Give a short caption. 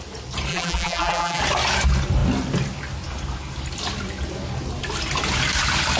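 Tap water running into a plastic basin of genjer stems in a stainless steel sink while hands rub and swish the vegetables, splashing.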